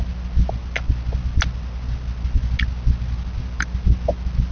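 Close-miked chewing of mango slices: faint wet mouth clicks and smacks about once a second, over soft low thumps.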